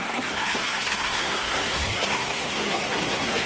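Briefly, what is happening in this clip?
Spring water trickling and splashing down a rock face in a small waterfall, a steady rush of running water that slowly grows louder.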